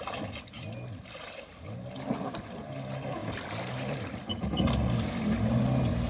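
Jet ski engine running at low speed, its pitch rising and falling again and again as the throttle is worked, louder from about two-thirds of the way in.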